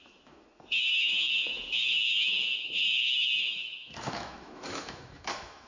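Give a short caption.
Simplex TrueAlert fire alarm horns sounding in the temporal-three evacuation pattern: groups of three short horn blasts with a pause between each group.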